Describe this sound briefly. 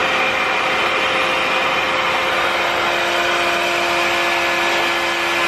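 Revair reverse hair dryer running at level 3, its suction fan drawing a section of wet curly hair into the wand.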